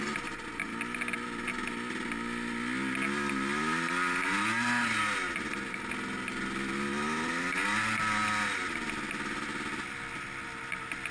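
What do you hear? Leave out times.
Yamaha Blaster quad's two-stroke single-cylinder engine running at a steady, held throttle.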